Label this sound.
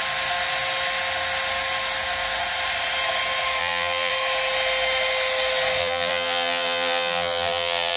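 CNC router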